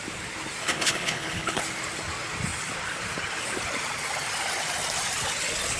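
Shallow rocky creek running over stones in a steady rush, with a single sharp click about one and a half seconds in.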